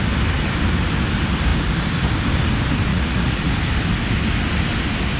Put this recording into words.
Quai de la gare, DPA 4011 + bonnettes DPA + PSP2 + DAT